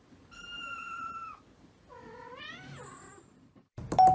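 Kitten mewing faintly twice: one call held at a steady pitch for about a second, then a shorter one that rises and falls. Near the end a sudden loud chime-like ding cuts in.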